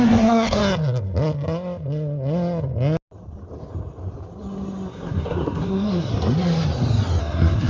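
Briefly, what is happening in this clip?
Rally cars racing past at speed on a gravel road, engines revving hard with the note dropping and climbing again at gear changes and lifts, and loose gravel and dust hissing as each car goes by. Four passes follow one another with abrupt cuts between them.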